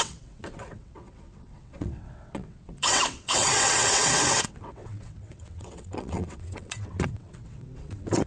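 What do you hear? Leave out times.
Cordless drill boring through a pickup truck's metal rear bumper: a couple of short blips.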